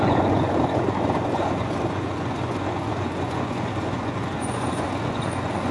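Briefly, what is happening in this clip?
Diesel engine of a converted fire-truck service truck running steadily while its truck-mounted Palfinger knuckle-boom crane is worked hydraulically.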